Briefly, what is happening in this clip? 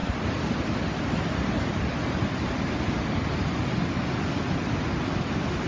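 Large waterfall on the Yellowstone River pouring over its brink into the canyon: a loud, steady rush of falling water, heaviest in the low end, with no let-up.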